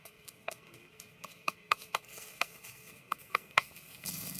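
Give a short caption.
Wooden pestle pounding chillies and garlic in a stone mortar.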